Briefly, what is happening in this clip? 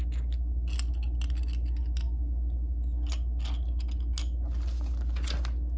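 Plastic Lego bricks clicking and tapping as they are handled, pressed together and set down on a wooden floor: many small, sharp clicks scattered irregularly, over a steady low hum.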